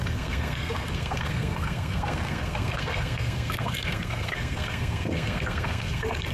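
Water lapping and splashing against the hull of a small boat, with scattered small splashes and clicks over a steady low rumble.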